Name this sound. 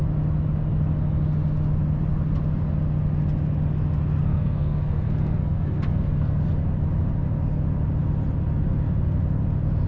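truck engine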